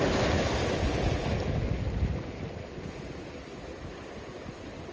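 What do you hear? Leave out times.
Ocean surf washing steadily.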